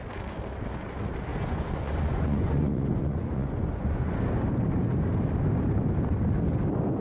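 Wind rushing over a microphone mounted on the outside of a Renault Duster driving on a loose, powdery dirt track, over a steady low rumble of the moving vehicle. The noise is continuous and grows a little louder about one and a half seconds in.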